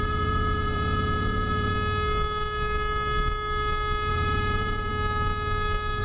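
A vehicle horn held down in one long, unbroken, steady blast, over the low rumble of a motorcycle engine running.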